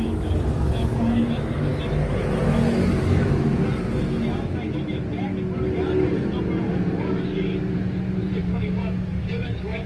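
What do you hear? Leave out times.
A field of sportsman modified dirt-track race cars running laps at racing speed, their V8 engines droning steadily and swelling a little as cars go by. Indistinct voices carry over the engines.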